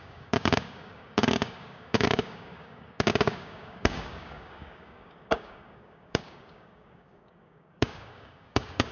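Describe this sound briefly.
Daytime aerial fireworks shells bursting overhead.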